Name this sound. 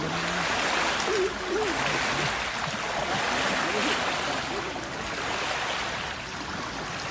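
lake water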